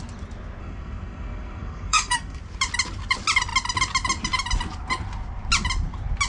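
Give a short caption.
Squeaky toy being squeezed.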